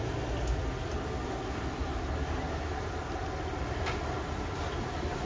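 Steady low rumble of outdoor street-market ambience, with a couple of short sharp clicks, the clearest about four seconds in.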